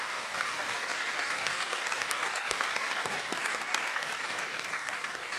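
Audience applauding: many people clapping together steadily, dying down a little at the very end.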